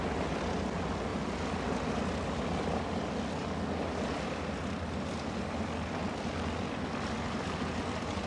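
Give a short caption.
Grumman TBM-3E Avenger's Wright R-2600 fourteen-cylinder twin-row radial engine running at low power on the ground, propeller turning, a steady drone that swells slightly a few times.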